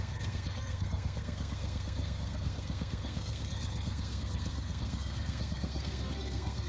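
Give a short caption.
GE AC44CW diesel-electric locomotive's V16 engine working hard as it passes, a loud steady low rumble. It is running rich and blowing black smoke, which the uploader puts down to its turbochargers not working.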